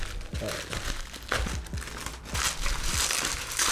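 Plastic bubble wrap being crinkled and pulled off a small cardboard box: irregular crackling rustles, with louder crinkles near the middle and toward the end.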